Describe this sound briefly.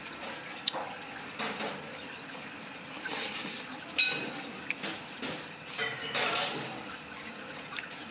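Ramen being eaten: noodles slurped from a bowl of broth in several short, irregular bursts, with chopsticks stirring the soup between them.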